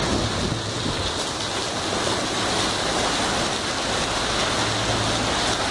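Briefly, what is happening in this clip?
Heavy rain pouring steadily onto the street and pavement in a downpour.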